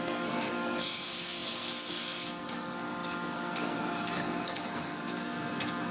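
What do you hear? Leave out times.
Automated closed-die forging line: a steady machinery hum with several held tones, broken by sharp metal impacts from forging hammer blows and clanking dies and billets, some coming in quick runs of three or four.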